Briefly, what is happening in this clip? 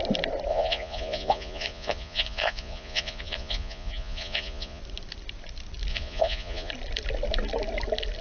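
Muffled underwater ambience picked up by a submerged camera.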